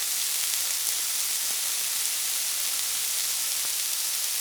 Sound effects > Objects / House appliances
Hot pan sizzle
Stereo recording of food hitting hot pan
food, sizzle, frying